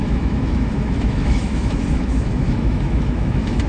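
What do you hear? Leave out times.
Car driving on a paved highway, heard from inside the cabin: a steady low road and engine rumble, with a few brief whooshes.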